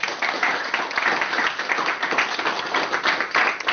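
Small audience applauding: many hands clapping in a dense, uneven patter that breaks out suddenly at the start and keeps going.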